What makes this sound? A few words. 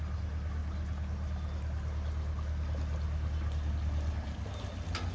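engine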